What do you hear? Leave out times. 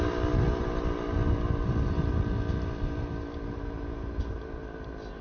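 A motor vehicle engine running at a steady pitch, slowly fading away.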